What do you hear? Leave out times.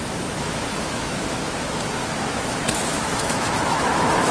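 Steady rushing of water pouring over a weir.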